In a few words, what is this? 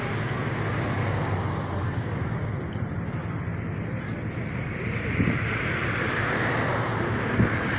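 traffic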